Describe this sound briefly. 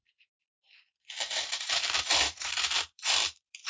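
A garden foam block being cut: a dry, staticky rasp made of rapid crackling strokes, in three long spells with brief pauses and softer scraping between them.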